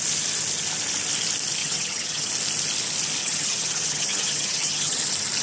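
Two whole fish shallow-frying in hot oil in a pan, the oil sizzling with a steady hiss. The underside is already cooked.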